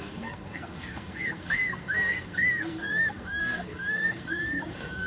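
Puppy whining in a run of short, high, arching cries, about two a second, louder from about a second in.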